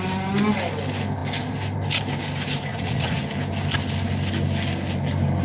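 Hands scrubbing shampoo lather through short wavy hair: soft wet rubbing and squishing with a few sharper clicks, over a steady low hum.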